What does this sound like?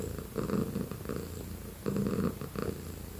Sound effects > Animals
Purring Tomcat
Cute relaxing purring sound from a big tomcat